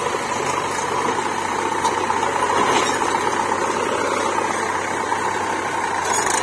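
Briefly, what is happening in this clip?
Mahindra 475 DI tractor's diesel engine running steadily as the tractor drives with its tipping trailer.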